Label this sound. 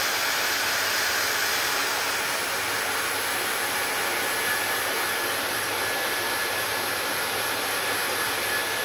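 hair dryer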